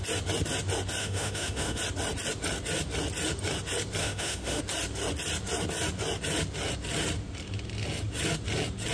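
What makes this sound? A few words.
hand saw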